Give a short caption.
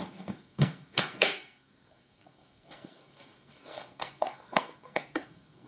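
Handling noises close to the microphone: irregular sharp clicks and knocks with short quiet gaps.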